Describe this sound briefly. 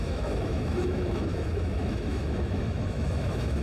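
Union Pacific mixed freight cars rolling past close by: the steady rumble of steel wheels on the rails, with no let-up.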